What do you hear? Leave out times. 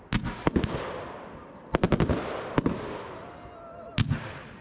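Aerial fireworks bursting in volleys.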